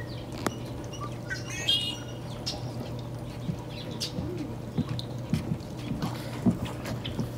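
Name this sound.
otter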